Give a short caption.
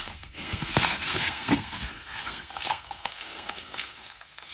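Rustling and crinkling of packaging being handled during an unboxing.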